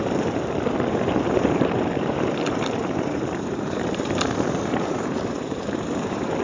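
Jet noise from the four Pratt & Whitney PW4056 turbofans of a Boeing 747-400 as it rolls along the runway: a steady rumble.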